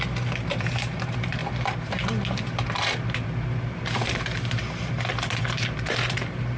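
Small plastic blind-bag wrappers and a little cardboard box being handled and opened, an uneven run of crinkles, crackles and small clicks, with a steady low hum underneath.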